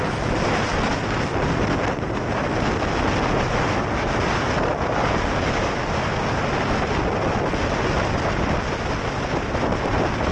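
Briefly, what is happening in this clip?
Steady wind rush buffeting the microphone of a camera mounted on a chopper motorcycle at road speed, with the bike's engine and tyre noise mixed in.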